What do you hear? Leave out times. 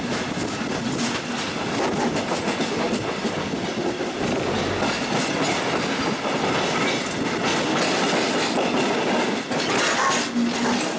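Passenger train running slowly over the tracks, heard from aboard: a steady rumble with the wheels clicking and clattering over rail joints and points.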